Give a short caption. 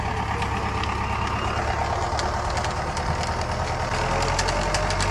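Tractor engine running steadily under load while it drives a wheel-rim winch through a shaft.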